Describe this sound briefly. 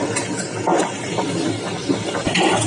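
Kitchen work at a rolling board: a wooden rolling pin rolling and knocking on a wooden board, with clinks and clatters of utensils.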